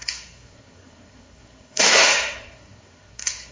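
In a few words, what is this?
BB pistol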